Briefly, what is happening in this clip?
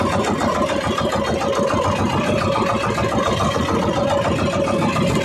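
Small fishing boat's engine idling steadily, a constant hum with no change in speed.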